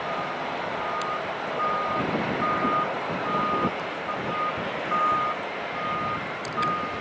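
Twin turbofans of a Cessna CitationJet running at low taxi power, a steady rushing hiss, over which a reversing alarm beeps evenly about one and a half times a second.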